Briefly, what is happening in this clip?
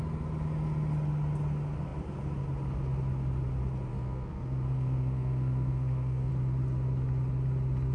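Car engine and tyre noise heard from inside the cabin while driving up a mountain highway.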